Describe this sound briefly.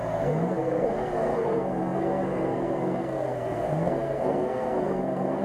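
GAZ-66 truck's engine revving under load in deep mud.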